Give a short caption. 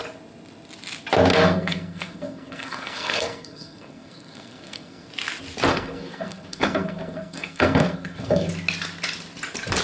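Hands splashing and sloshing toys about in gooey, slime-thickened water in a stainless-steel tray: a run of wet splashes and plops.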